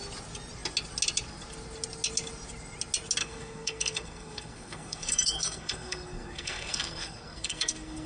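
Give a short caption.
A wrench working the mounting bolts of a truck's power steering box, with scattered sharp metal clicks and clinks.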